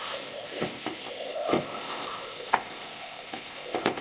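Sliced okra sizzling in hot oil in a metal pan while a slotted metal spoon stirs it, knocking and scraping against the pan about five times.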